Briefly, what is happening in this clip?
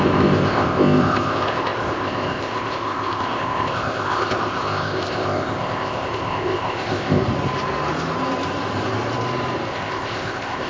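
Sur-Ron Light Bee electric dirt bike riding along, its motor whining in several thin tones whose pitch drifts slowly with speed, over a steady rush of tyre noise on wet pavement and wind on the microphone.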